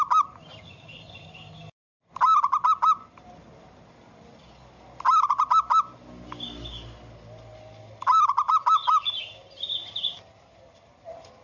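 Zebra dove (perkutut) singing: four short bursts of quick, trilled cooing notes, about three seconds apart, with faint higher chirps in between.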